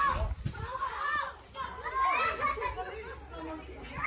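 Children's voices, chattering and calling out in high, rising and falling tones, with a short lull in the middle.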